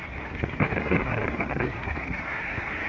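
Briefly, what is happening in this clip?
Muffled onboard sound of a racing kart at speed: a steady hiss of wind and engine.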